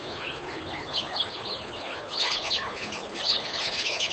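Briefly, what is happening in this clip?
Birds chirping: many short, high chirps in irregular runs, over a faint steady background hum.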